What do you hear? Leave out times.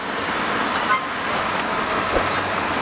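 Steady noise of busy road traffic, cars passing close by.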